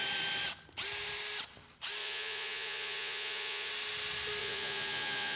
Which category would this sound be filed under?
Sound effects > Other mechanisms, engines, machines